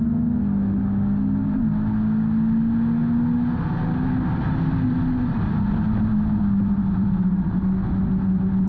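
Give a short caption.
Four-cylinder Hornets-class race car engine running hard under racing load.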